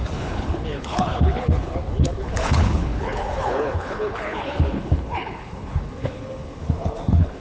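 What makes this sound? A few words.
badminton racket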